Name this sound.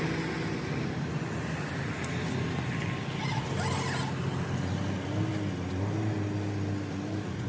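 SUV engine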